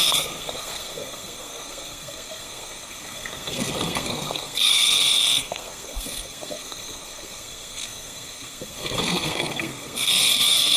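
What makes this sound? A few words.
scuba regulator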